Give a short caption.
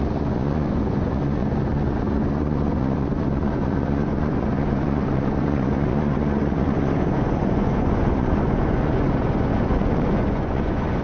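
Airbus AS350 B3 Esquilo helicopter in flight: a steady, loud drone of turbine and rotor with a low hum of engine tones.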